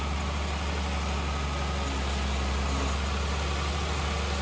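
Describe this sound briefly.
Heavy diesel engine of earthmoving machinery running steadily with a deep drone.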